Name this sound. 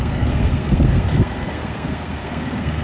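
truck engine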